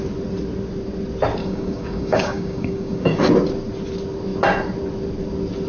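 Four light knocks and clicks of kitchenware as chicken pieces are set by hand onto rice in a pan, the last one the loudest, over a steady low hum.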